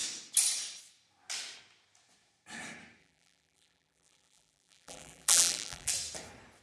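Longsword sparring: training swords clashing and striking in a fast exchange, a series of sharp hits that each die away quickly. The loudest are at the very start and in a burst of several just past the middle, with a smaller one near the end.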